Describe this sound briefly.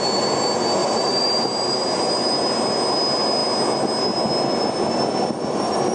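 Small model jet turbine running on a test stand: a steady loud rush with a high whine on top.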